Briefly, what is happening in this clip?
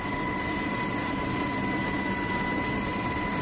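MH-60R Seahawk helicopter running on deck, heard from inside its cabin: a loud, steady engine and rotor noise with a steady high whine over it.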